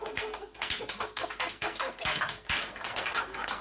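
A few people clapping unevenly in a small room, with voices underneath.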